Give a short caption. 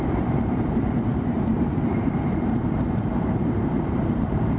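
Steady interior running noise of an E7 series Shinkansen car at high speed: a loud, even rumble with a faint, steady high tone above it.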